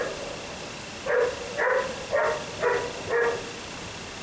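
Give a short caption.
A dog barking: a single bark.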